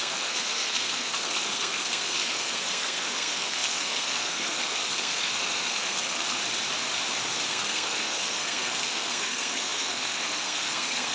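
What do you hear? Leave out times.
Heavy tropical rain pouring down steadily, with runoff streaming off the roof eaves and splashing onto the ground.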